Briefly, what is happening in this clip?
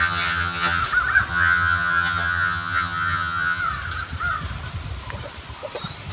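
Distant pack of foxhounds baying together in full cry.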